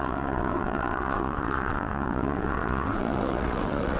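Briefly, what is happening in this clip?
F-22 Raptor jet engine noise.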